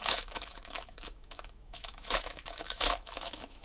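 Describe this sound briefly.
Foil trading-card pack crinkling and tearing as it is ripped open by hand.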